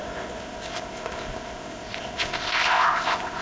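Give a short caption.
Cardboard product box being opened by hand.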